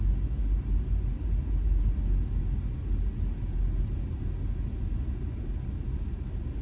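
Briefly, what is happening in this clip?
Low road and engine rumble heard from inside a moving car.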